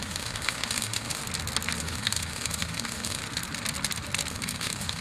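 Wood bonfire crackling and popping, with many sharp, irregular snaps over a low background rumble.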